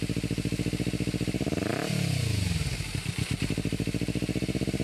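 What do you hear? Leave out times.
Kawasaki Z250's parallel-twin engine through an aftermarket stainless-steel and carbon-fibre slip-on exhaust: it starts up and idles softly. It is blipped several times.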